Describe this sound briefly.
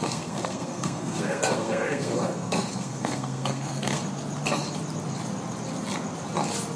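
English bulldog breathing and snuffling noisily, with occasional grunts, over a low steady background hum.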